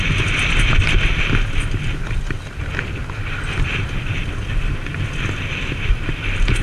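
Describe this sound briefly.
Downhill mountain bike descending a rough, stony dirt track: wind rushing over the microphone, with rattling and knocks from the tyres and frame over stones.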